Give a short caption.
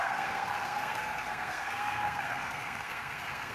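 Audience applauding steadily in a concert hall.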